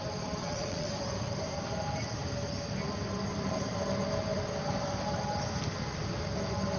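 Steady outdoor ambience: a continuous insect chorus with a low rumble underneath, unchanging and without distinct events.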